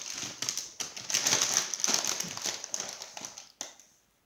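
Foil-lined Doritos chip bags crinkling and rustling as they are grabbed and handled, stopping a little before the end.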